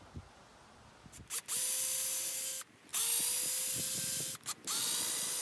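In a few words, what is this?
cordless drill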